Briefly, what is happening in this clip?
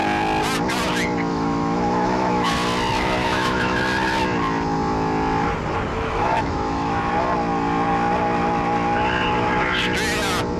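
Onboard sound of a Trophy Truck's V8 engine running hard at race speed over desert dirt, its pitch rising and falling with throttle and gear changes, over a steady high whine. Repeated short bursts of rushing noise come through at irregular moments.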